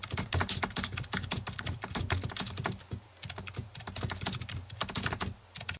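Typing on a computer keyboard: a quick run of key clicks, a short pause a little over three seconds in, then more typing.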